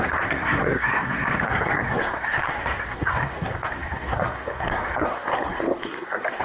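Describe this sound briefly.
Mountain bike rolling over a dirt trail: irregular crunching and rattling from the tyres and bike, over a low rumble.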